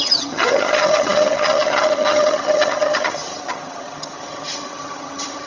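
Tajima multi-head embroidery machine running briefly: a sharp click, then a steady motor whine with busy mechanical clatter for about three seconds, which drops away to a low steady hum.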